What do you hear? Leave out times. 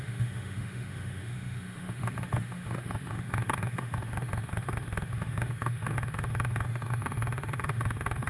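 Piper PA-31-350 Navajo Chieftain's twin turbocharged six-cylinder engines running at low power, heard from inside the cockpit as a steady low drone.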